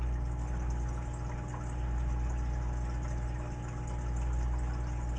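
Steady hiss of static from an RCI Ranger CB radio's receiver on an open channel between transmissions, with a low steady hum underneath.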